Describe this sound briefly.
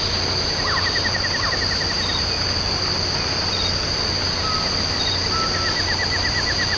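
Tropical forest ambience.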